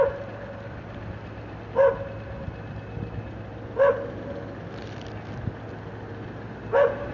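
A dog barking: five short, sharp barks a couple of seconds apart, the last two in quick succession near the end.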